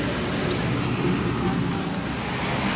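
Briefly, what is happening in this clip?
An engine running steadily, a continuous low hum.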